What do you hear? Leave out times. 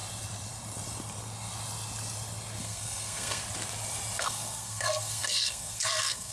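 Onions sizzling in oil in a cast-iron Dutch oven.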